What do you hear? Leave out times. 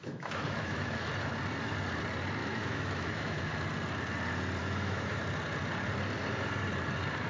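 1947 Harley-Davidson motorcycle engine being started: a few faint knocks.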